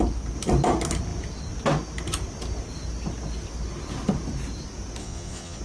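A few light clicks and taps from handling a black hard drive caddy that is screwed to an aluminium laptop plate, mostly in the first two and a half seconds, with one fainter tap about four seconds in.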